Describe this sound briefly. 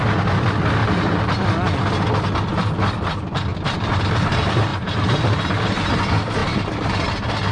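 Large plastic bin loaded with scrap metal being pushed on wheels across concrete: a steady rolling rumble, with short knocks here and there from the load.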